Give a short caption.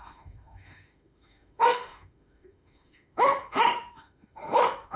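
A dog barking.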